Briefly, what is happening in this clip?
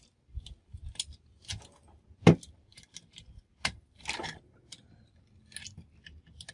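Ratchet wrench and socket working the bolts of a rusty truck air compressor's cover plate: irregular metallic clicks and clacks with short scrapes.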